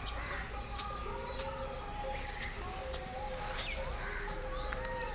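Birds chirping: short, sharp high chirps repeating about every half second, over a faint steady background.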